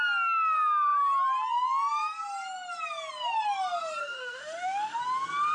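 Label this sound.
siren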